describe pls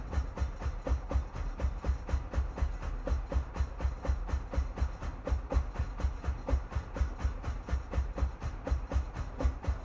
Sound effects > Other mechanisms, engines, machines
Động Cơ 8
Engine for big wood saw. Record use iPhone 7 Plus 2025.05.28 15:32
gasoline, engine, motor, piston